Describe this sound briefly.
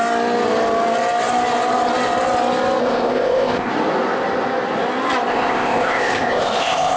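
Several Ferrari 458 Challenge race cars' 4.5-litre V8 engines accelerating hard one after another, the pitch climbing and dropping back with each upshift.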